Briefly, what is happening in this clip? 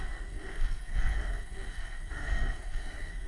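Uneven low rumble of wind and movement on a head-mounted camera's microphone, with a faint steady high whine behind it.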